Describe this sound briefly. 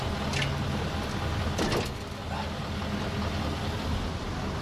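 GMC pickup's engine idling, with several sharp metal clanks as the plow mount lever and hardware are worked.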